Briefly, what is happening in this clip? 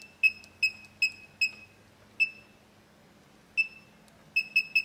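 Short high beeps from a MicroTech Pro Dash touchscreen, one for each tap on its +Inc and −Dec keys, as the neutral-gear voltage value is stepped up and back down during gear-position calibration. There are about sixteen beeps, some spaced out and others in quick runs of four or five.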